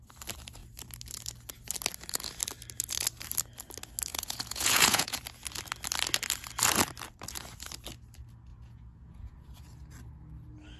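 Foil Yu-Gi-Oh! booster pack wrappers crinkling in the hands and being torn open. The loudest tears come about five seconds in and again around seven seconds.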